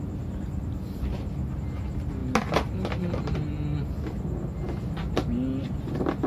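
Plastic lid being fitted and pressed onto a plastic food container: a sharp click about two and a half seconds in and another between four and a half and five and a half seconds in, over a steady low hum.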